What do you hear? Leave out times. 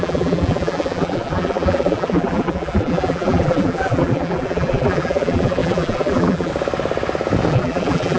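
Boat engine running steadily at sea with a fast, even knocking pulse, mixed with wind buffeting the microphone.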